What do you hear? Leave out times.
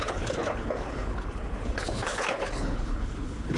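Scrap metal being handled and moved: repeated clanks, rattles and knocks throughout, over a steady low rumble.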